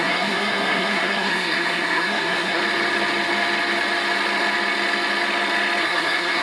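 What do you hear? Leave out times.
X3 milling machine running steadily, its spindle turning a small gear cutter: an even hum made of several held tones that do not change.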